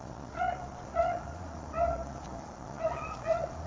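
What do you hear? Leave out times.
A hound's short, choppy barks in quick runs with brief pauses between them: chop-mouth barking as it trails a rabbit.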